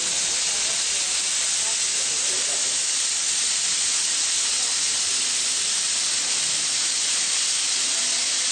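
Dry sandblasting gun blasting abrasive grit with compressed air against a stone wall: a steady hiss of air and sand, cleaning the darkened stone without water.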